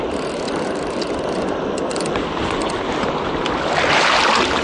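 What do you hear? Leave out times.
Fly reel's click-and-pawl drag clicking in bursts while a hooked brown trout is played, over the steady rush of river current.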